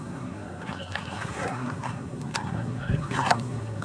Matoska Park - Waves hitting the boat ramp
The microphone was place a few feet from the water line as waves lapped against the boat ramp.
Minnesota, United States, 14 May 2022, 20:15